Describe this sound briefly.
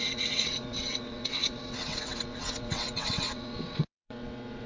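Metal parts clinking, rattling and scraping as they are handled and set down on a cutting mat.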